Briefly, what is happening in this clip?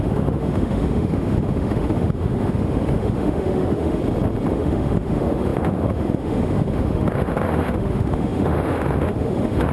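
Loud steady wind rush on the onboard camera of a Bixler RC plane in flight, with brief gusts buffeting the microphone throughout.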